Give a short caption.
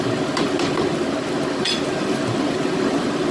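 Seafood paella broth simmering in a steel paella pan on a gas burner, a steady low hiss.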